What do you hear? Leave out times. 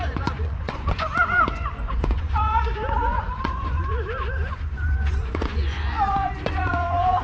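Tennis balls struck by racquets during a doubles rally.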